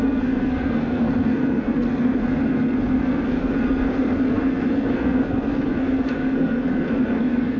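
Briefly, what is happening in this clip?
Electric unicycle riding along an asphalt road: wind buffeting the microphone under a steady hum from the tyre and hub motor.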